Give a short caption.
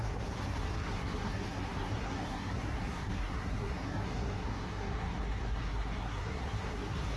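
Steady city road traffic below, a continuous hum of passing vehicles.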